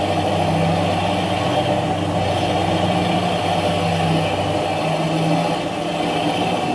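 Heavy vehicle engines running together: an MTZ tractor pushing a stuck truck, and a bus driving past. The hum is steady, and its lowest tone drops away about five seconds in.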